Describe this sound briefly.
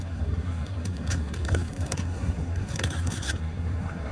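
A metal blade scraping shavings off a wet slate pencil.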